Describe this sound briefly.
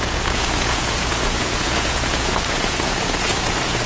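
Steady rain falling on wet pavement, an even hiss with a few sharper ticks scattered through it.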